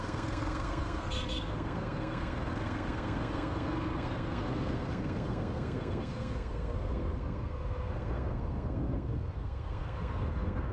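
Motorcycle engine running steadily while riding, with road noise around it. A short horn toot sounds about one and a half seconds in.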